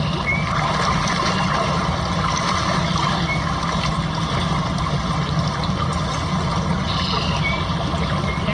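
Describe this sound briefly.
Steady rush of a flowing river.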